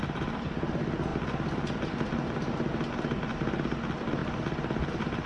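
Steady low mechanical whirr.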